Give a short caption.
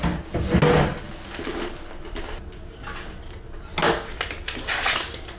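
A person moving about and handling things: irregular rustling and scraping broken by several sharp knocks and clatters.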